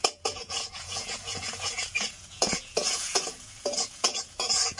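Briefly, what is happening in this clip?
Chicken masala sizzling in a black metal kadai as a wooden spatula stirs and scrapes it, with frequent clicks and knocks of the spatula against the pan.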